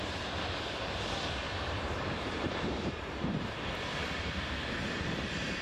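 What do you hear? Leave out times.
Airbus A330 twin jet engines at takeoff thrust, a steady loud roar as the airliner rolls down the runway, lifts off and climbs away.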